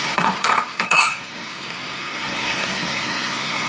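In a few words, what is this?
frying meat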